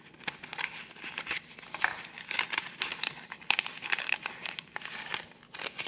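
Paper and clear plastic packaging handled and crinkled by hand: irregular rustling with small crackles.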